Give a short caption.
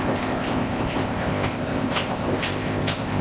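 Inside a moving narrow-gauge railway coach: a steady rumble of the running train.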